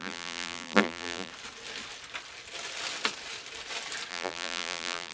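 Plastic packaging bag crinkling as a humidifier's power cord is unwrapped, with a few light knocks, the sharpest about a second in.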